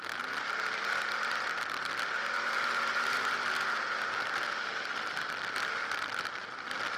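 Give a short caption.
Winged 360 sprint car's V8 heard from an onboard camera.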